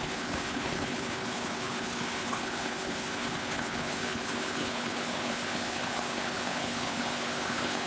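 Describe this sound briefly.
Small Honda engine-driven water pump running at a steady speed, powering a highbanker sluice. Over it.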